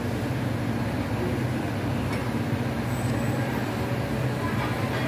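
Steady low mechanical hum of a motor or engine running, unchanging throughout.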